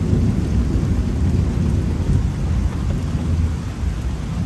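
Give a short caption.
Thunder rumbling over steady rain.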